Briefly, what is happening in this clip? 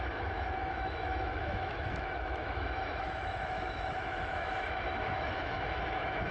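Antonov An-124's four D-18T turbofan engines running steadily at taxi power: a constant jet whine with a high tone over a low rumble.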